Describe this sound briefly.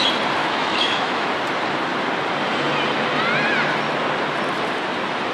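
Steady outdoor ambient rush, like distant water or wind.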